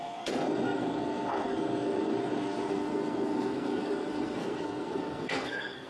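Marina lock gate machinery running with a steady mechanical hum. It clanks about half a second in, as a lower layer of the hum starts, clanks again a second later, and clanks once more near the end, after which the hum drops away.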